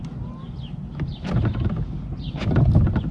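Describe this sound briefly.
Small birds chirping and twittering faintly and repeatedly over a low steady rumble.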